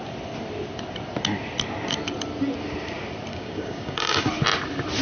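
Handling of small plastic Kinder Surprise toy parts during assembly: a few light clicks and taps, then two short rustling scrapes about three and a half seconds in and another near the end.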